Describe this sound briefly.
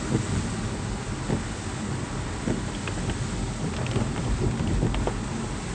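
Car cabin noise while driving slowly on a wet road in rain: a steady low rumble and hiss of tyres on wet tarmac, with scattered light ticks.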